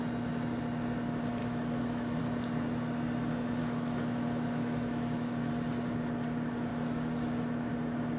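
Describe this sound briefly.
Microwave oven being switched on.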